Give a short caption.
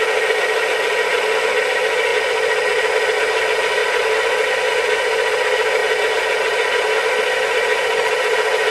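Radio-controlled model dump truck's hydraulic pump running with a steady, many-toned whine as the tipper bed raises.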